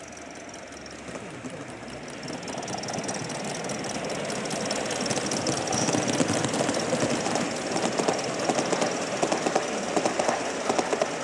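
Gauge 1 model steam locomotive, a BR Britannia class 7, running past close by with its train. The running noise builds up as it approaches, with a steady hiss and a run of quick clicking from the wheels near the end.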